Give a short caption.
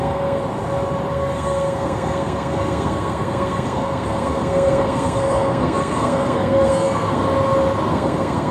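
Long WAG9-hauled freight train of BCNA covered wagons rolling steadily by at a distance: a constant rumble of wagons with a steady high whine over it.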